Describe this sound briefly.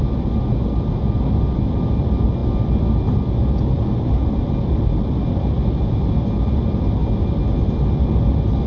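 Steady cabin noise inside an Embraer E175 descending to land: a low rumble of airflow and its wing-mounted GE CF34 turbofans.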